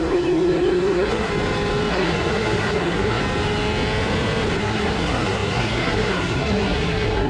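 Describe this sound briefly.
2015 Honda CBR600RR's inline-four engine running at high revs on a track lap, over heavy wind rush.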